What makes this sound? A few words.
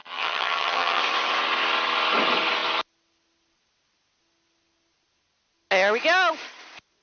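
child's voice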